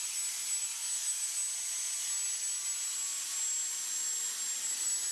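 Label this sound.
angle grinder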